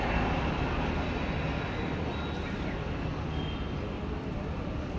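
Battered paneer deep-frying in hot oil in a wok, a steady sizzle over a low, continuous rumble.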